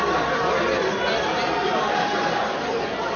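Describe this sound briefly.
Indistinct chatter: several voices talking over one another, with no single clear speaker.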